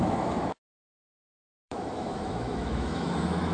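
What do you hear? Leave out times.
Diesel trains at a station.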